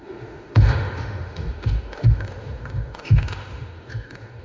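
Table tennis rally: the plastic ball clicking off the table and the rackets at a quick, irregular pace, mixed with several dull thumps, the loudest about a second in.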